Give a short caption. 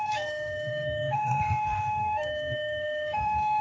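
Level-crossing warning alarm sounding an alternating two-tone signal.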